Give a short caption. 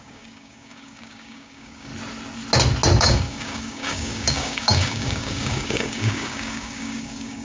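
Spatula scraping and clattering against a wok in quick bursts while noodles are stir-fried, over a faint sizzle.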